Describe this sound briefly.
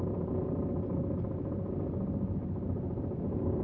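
Steady low rumble of a yacht under way at sea, with water rushing along the hull and a faint steady hum underneath.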